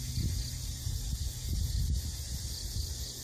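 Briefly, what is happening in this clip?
A steady, high-pitched insect chorus with a faint regular pulsing, over an irregular low rumble of wind on the microphone.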